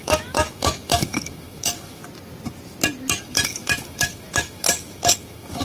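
Hammering: two runs of quick blows, about three a second, each with a short metallic ring, with a pause of about a second between the runs.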